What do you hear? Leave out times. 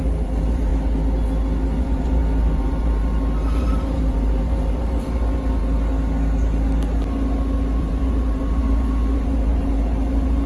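ZIU-682V trolleybus heard from inside: a steady low rumble under a constant electrical hum, with no change in pitch.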